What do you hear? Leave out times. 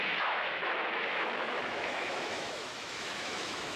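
Heavy rain pouring down steadily.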